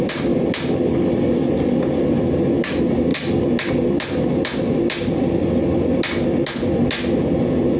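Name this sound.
hammer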